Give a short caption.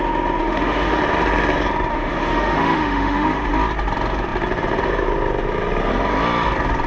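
Dirt bike engine working at low speed up a rocky singletrack, its revs swelling and dropping again and again as the throttle is worked.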